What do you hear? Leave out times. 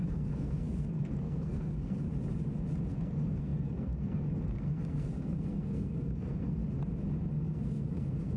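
Steady cabin noise inside an Airbus A320-200 taxiing after landing: the engines at idle give a constant low hum under an even rush, with a few faint knocks.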